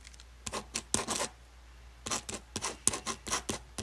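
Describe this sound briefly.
Pen writing on paper: runs of quick scratching strokes with short pauses between them, over a low steady hum.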